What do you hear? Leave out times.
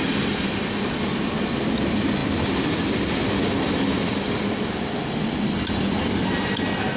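Benelux passenger train departing, its coaches rolling past close by with a steady rumble of wheels on rail.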